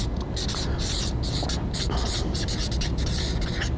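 Marker pen writing on flip-chart paper: a run of short, irregular scratchy strokes as a word is written out.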